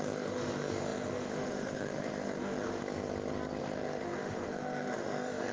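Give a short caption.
Small single-cylinder racing-boat engines (6.5–8.5 HP ketinting class) running flat out in a steady drone.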